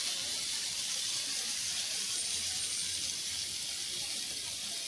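A steady hiss.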